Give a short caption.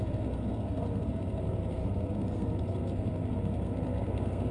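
Steady running noise of a diesel limited express train heard from inside the passenger car: a low engine hum under a rolling rumble, even throughout.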